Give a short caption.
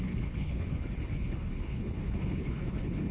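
Nirvana 230 cc two-stroke paramotor engine and propeller running steadily in flight, a loud continuous low drone with rushing noise that swells now and then.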